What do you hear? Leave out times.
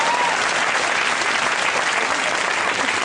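Studio audience applauding and laughing.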